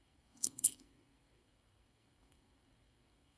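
Two short metallic clicks of brass Hong Kong coins touching as they are handled, about half a second in, the second one louder and sharper; a faint tick near the end.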